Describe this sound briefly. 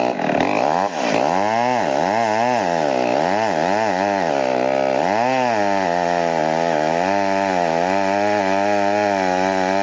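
Wright chainsaw running at full throttle while cutting through a large log.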